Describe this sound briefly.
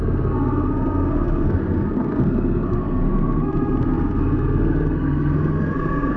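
Motorcycle engine running at a steady cruise, heard from the bike itself.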